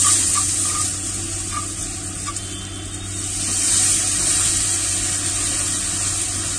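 Milk sizzling as it is poured in small amounts onto hot, ghee-roasted semolina in a pan, with a wooden spatula stirring through it. The sizzle is strong at the start, eases in the middle and swells again about three and a half seconds in as more milk goes in.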